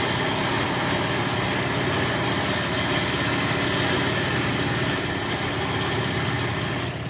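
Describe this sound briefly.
Construction-site machinery sound: an engine running steadily with a low hum.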